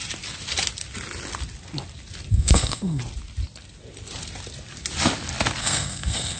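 Dry straw and twigs rustling and crackling as they are handled, with one sharp, loud snap about two and a half seconds in. Near the end, a plastic bag crinkling as it is handled.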